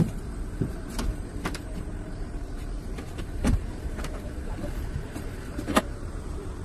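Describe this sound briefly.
Handling noise of a handheld phone recording: a steady low rumble with scattered sharp clicks and knocks, about seven in all.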